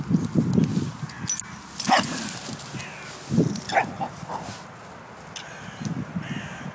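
Small dog barking: one short, high bark about two seconds in, the loudest sound, and a fainter yip about four seconds in. Rustling handling noise in the first second.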